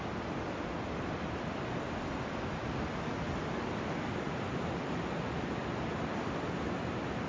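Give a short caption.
Steady rush of ocean surf and wind.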